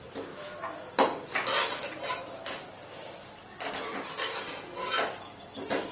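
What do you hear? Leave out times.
Metal slotted spatula scraping and clinking against a metal karahi as chicken pieces are stirred, in irregular strokes.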